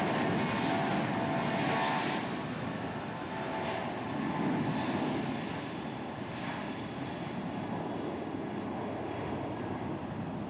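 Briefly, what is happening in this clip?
Jet engines of a Southwest Boeing 737-700, CFM56 turbofans, spooling up to takeoff thrust.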